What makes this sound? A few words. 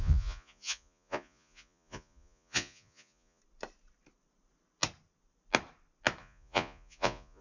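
snow shovel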